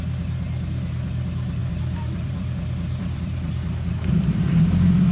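Six-wheel dump truck's diesel engine running at a low, steady rumble as the truck reverses slowly, then revving louder about four seconds in.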